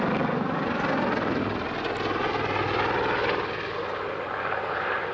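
Army Air Corps Westland Lynx helicopter's rotors and twin turboshaft engines running hard as it pulls out of a backflip. The sound is loudest about half a second in and fades gradually over the last few seconds as it draws away.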